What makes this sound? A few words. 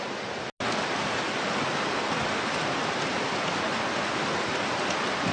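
water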